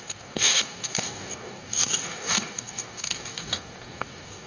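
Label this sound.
knife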